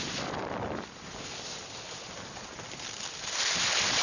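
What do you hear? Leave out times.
Wind rushing over the microphone while riding downhill, with the hiss of edges sliding and scraping over groomed snow.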